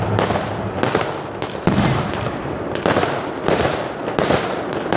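Aerial firework shells bursting overhead in an irregular series of about ten sharp bangs, each trailing off into a rolling echo.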